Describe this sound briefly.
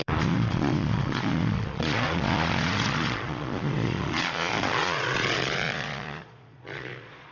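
Motocross dirt bike engines revving up and backing off over and over, rising and falling in pitch as the bikes ride a dirt track.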